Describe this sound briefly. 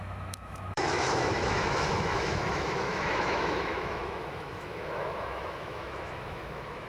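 Jet airliner engines, broken by abrupt changes where the clips cut.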